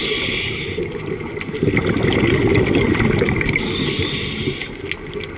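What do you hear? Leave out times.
Scuba diver breathing through a regulator underwater.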